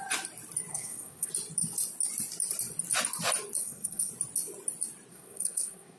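Fingers squishing and smearing a thick, wet masala paste around a plate: a string of soft squelches and sticky smacks. A brief high whine sounds at the very start.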